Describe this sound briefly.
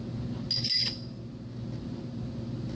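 Metal parts of a single-spring mechanical seal clinking as they are handled and fitted onto the steel shaft sleeve.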